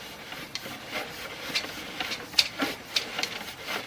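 Sewer inspection camera's push cable being fed into the pipe, rubbing with a steady hiss and scattered light clicks.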